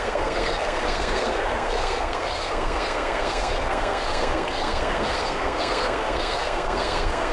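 Shallow river current flowing steadily past a wading angler: a steady rushing of moving water.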